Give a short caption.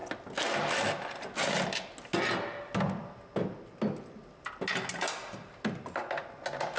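Metal tools and parts clanking and knocking irregularly as the clutch guard comes off.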